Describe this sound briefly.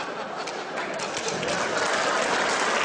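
Audience applause.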